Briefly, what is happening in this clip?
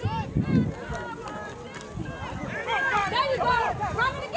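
Sideline spectators yelling and cheering with many voices overlapping as a football play runs.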